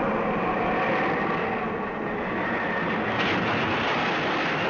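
Steady, dense roar of storm wind, with a brief brighter hissing surge about three and a half seconds in.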